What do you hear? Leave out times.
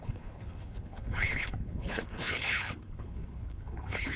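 Shimano Stella SW spinning reel cranked in three short spells, winding in line against a hooked bluefish, over a low steady rumble underneath.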